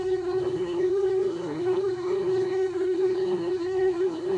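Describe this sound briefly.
A faint steady hum: one unchanging held tone over low background hiss.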